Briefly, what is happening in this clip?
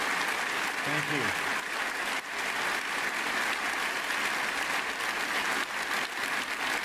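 A large congregation applauding in a long, steady ovation.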